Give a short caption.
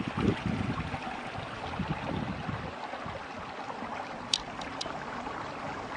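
Small creek flowing with a steady water rush, with wind buffeting the microphone now and then.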